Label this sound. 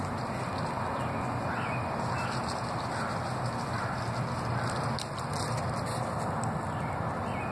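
bird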